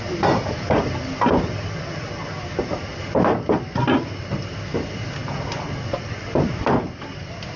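Wooden logs of fuel being thrown into a steam locomotive's firebox, knocking and clattering against the firebox door and floor. There are about eight sharp knocks in three clusters, over a steady background.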